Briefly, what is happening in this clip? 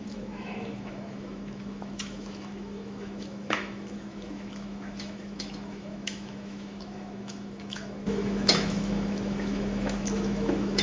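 Close-up eating sounds of a person eating rice and curry by hand.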